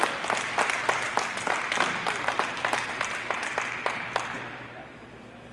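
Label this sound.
applause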